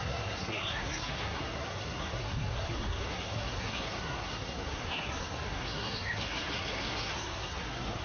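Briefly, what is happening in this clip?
Birds singing in scattered chirps and short trills of quickly repeated notes, over a steady rustle of leaves in the wind.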